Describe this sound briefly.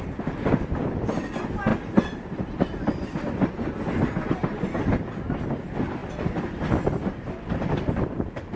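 A caboose rolling along the track: steady rumble of the wheels on the rails, with frequent irregular clicks and knocks.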